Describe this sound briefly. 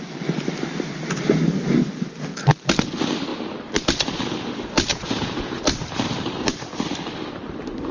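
Brush rustling close to the microphone, broken by about ten sharp clicks and snaps as the hunter shifts in the brush blind and handles his gear.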